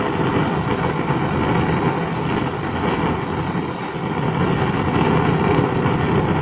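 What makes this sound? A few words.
blowtorch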